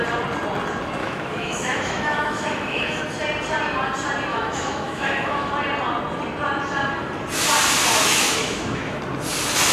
Hamburg main station - listening to the trollley cases and passers-by. [I used Tascam DR-07 for recording]
18 June 2010, 18:00